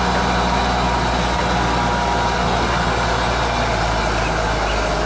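Grove RT530E rough-terrain crane's diesel engine running steadily, a loud, even, low engine drone.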